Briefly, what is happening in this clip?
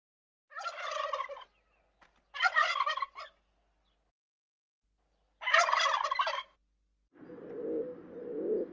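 Animal calls: three short, loud calls.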